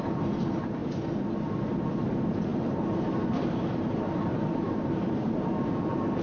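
Steady, dense rumble of forge-shop machinery, with a few faint knocks and clanks over it.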